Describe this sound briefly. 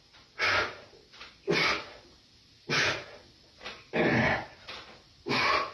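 A man breathing hard and rhythmically while pressing a barbell through bench-press repetitions.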